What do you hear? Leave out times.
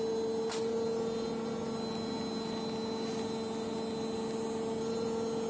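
Samsung Ecobubble WW80J5355MW front-loading washing machine on its spin cycle, the drum spinning with a steady high motor whine and hum that swells slightly a couple of times. A few brief sharp ticks sound over it.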